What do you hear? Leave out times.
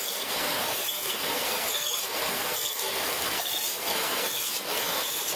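Portable jobsite table saw ripping strip after strip from a wooden board, in a quick regular run of cuts.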